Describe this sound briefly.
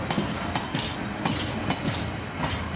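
Loaded container flat wagons of a Freightliner intermodal freight train rolling steadily past close by: a continuous rumble of wheels on rail with frequent irregular clicks and clacks as the wheels run over the track.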